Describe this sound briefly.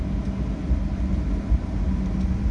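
Boeing 737-700's CFM56-7B turbofan engine heard from inside the cabin over the wing.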